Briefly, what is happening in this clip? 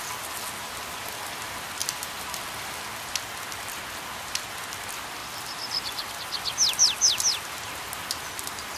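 Steady hiss of light rain with scattered drips.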